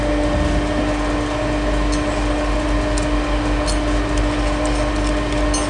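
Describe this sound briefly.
Hydraulic press running with a steady hum while crushing a padlock.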